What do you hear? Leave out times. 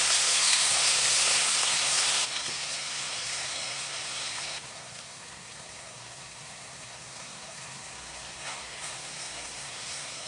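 Frozen shrimp, garlic and dried chili frying in hot oil in a nonstick pan: a loud, steady sizzle with a few clicks of a utensil against the pan.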